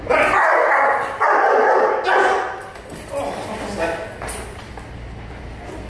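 Young shepherd-type protection dog barking hard in three loud bursts in the first two and a half seconds, then a few fainter, shorter sounds.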